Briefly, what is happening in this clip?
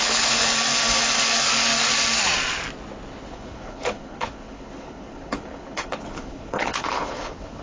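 Cordless electric screwdriver running steadily in two spells.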